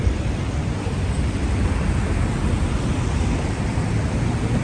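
Steady city background noise of road traffic, an even hiss with a constant low rumble, on a wet, rainy night.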